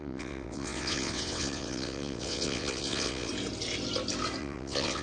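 Thin second-press coconut milk poured in a steady stream from a bowl into a steel pressure-cooker pot of cooked semolina, splashing onto the grains and then the rising liquid. The pour starts about half a second in and tails off near the end.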